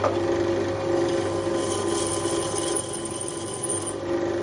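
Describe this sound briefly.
Drill press running with its bit cutting into a leaf-spring steel knife blank: a steady motor hum with a scraping cut that rises and falls.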